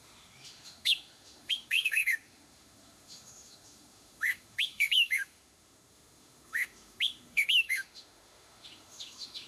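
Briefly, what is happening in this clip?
Red-whiskered bulbul singing.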